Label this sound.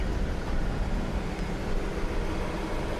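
ambient noise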